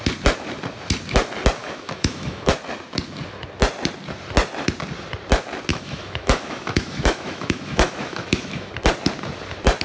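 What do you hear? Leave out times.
A 500-gram, 25-shot consumer fireworks cake of peony and mine shots, firing in a zigzag.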